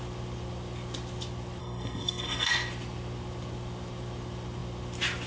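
Work noises from wires being pulled through a distributor housing: one sharp metallic click about two and a half seconds in and a few softer clicks near the end, over a steady low hum.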